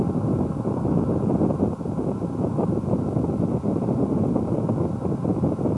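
Steady engine and road noise of a moving vehicle, a dense low noise with no clear pitch or rhythm.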